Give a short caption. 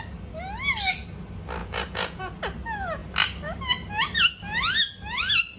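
Indian ringneck parakeet calling.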